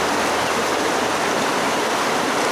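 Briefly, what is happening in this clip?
Fast, swollen muddy river rushing steadily.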